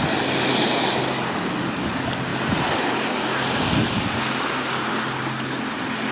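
Wind and sea wash with wind buffeting the microphone, over a steady low hum.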